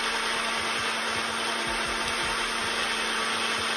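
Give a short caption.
Personal blender running at full speed, blending ice and almond milk into a protein shake.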